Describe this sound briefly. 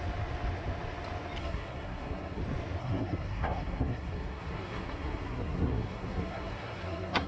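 Steel tools and a jack being worked under a truck chassis: irregular low knocks and clunks over a steady low rumble.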